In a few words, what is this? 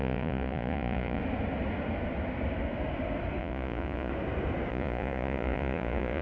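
jet aircraft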